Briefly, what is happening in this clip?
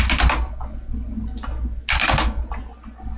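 Computer keyboard keys and mouse buttons clicking irregularly, in single presses and short quick runs, over a faint low steady hum.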